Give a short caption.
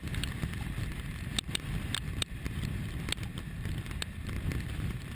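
Wind rushing over the microphone on a moving 2001 Kawasaki ZX-6R sport bike.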